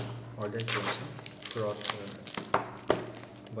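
A small cardboard box being handled, with sharp knocks or taps against it: one at the start and two close together near the end.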